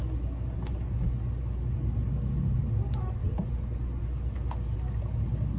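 A few light clicks and taps as a compact film camera and an alarm clock are handled and set down on a shelf, over a steady low hum.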